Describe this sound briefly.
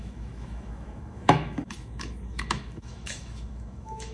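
Handling noises on a table.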